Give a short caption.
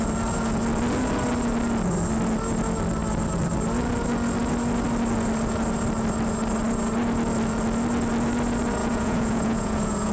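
FPV drone's motors and propellers buzzing loudly and steadily, heard close up through the onboard camera's microphone, with a rough rush of air underneath. The buzz holds one pitch and wavers briefly a few times, and a thin high whine runs alongside.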